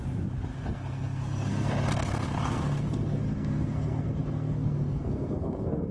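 Honda Pilot SUV driving slowly past on a slushy, snow-covered road: a steady engine hum with the hiss of its tyres through slush, loudest as it passes about two seconds in, then fading as it moves away.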